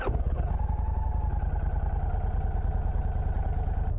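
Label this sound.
motorcycle engine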